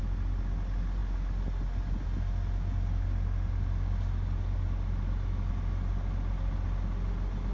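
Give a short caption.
Diesel multiple-unit trains running. First a steady low engine drone from a two-car unit moving through the station.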